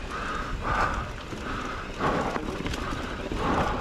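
Wind rumbling on the camera microphone as a mountain bike rolls and rattles over a bumpy grass trail, with a rhythmic rushing pulse about every two-thirds of a second and a single sharp click about two and a half seconds in.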